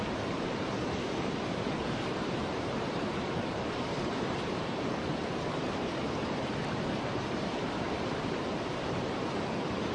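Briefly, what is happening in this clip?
Fast, shallow river water rushing steadily over a stony riffle close to the microphone.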